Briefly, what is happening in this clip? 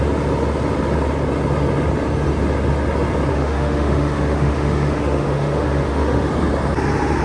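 Bard 3-ton wall-mounted heat pump running in cooling mode.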